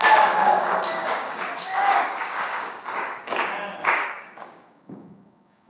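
Applause in a church: a few loud, close hand claps at the start over the congregation's clapping, which dies away by about five seconds.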